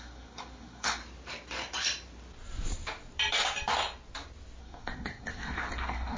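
Several sharp clinks and knocks of glass and tableware, then, from about four and a half seconds in, soju glugging out of a glass bottle into a shot glass in quick, even pulses.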